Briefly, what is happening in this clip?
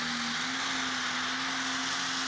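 Pro stock pulling tractor's turbocharged diesel engine at full throttle under load.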